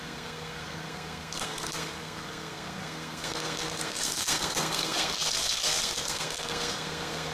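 Foil wrapper of a 2024 Topps Series 2 baseball card pack being torn open: a run of crinkling and tearing starts about three and a half seconds in and lasts some three seconds. A single light click comes about one and a half seconds in.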